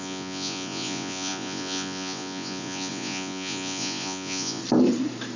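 Denatured alcohol poured from a can onto dry wood pellets in a plastic cup, a faint steady trickle. About four and a half seconds in, a sharp thump, then a lighter knock, as the can is set down.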